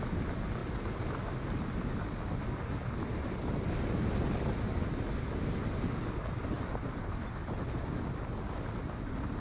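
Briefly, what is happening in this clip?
Wind buffeting the microphone of a camera mounted on the outside of a moving car, over the rumble of tyres rolling on a gravel road. The noise is steady.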